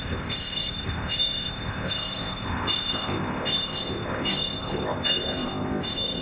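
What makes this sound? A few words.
reversing beeper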